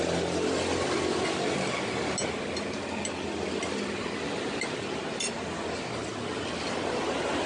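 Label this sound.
traffic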